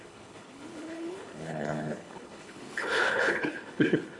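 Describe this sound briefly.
Eight-week-old boxer–British bulldog cross puppy snoring in its sleep.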